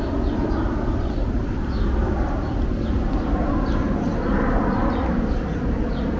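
Steady low rumble of outdoor city ambience, with faint light ticks a few times a second.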